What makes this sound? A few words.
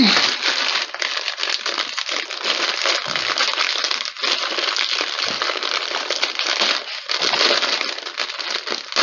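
plastic wrap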